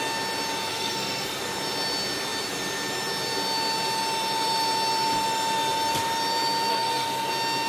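Steady roar of an MC-130J Commando II's aircraft noise heard inside the cargo hold, with a high, steady whine riding over it. There is a faint click about six seconds in.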